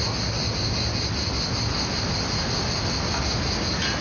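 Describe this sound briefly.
Steady chorus of insects chirring outdoors in summer: a continuous high buzz that neither rises nor falls.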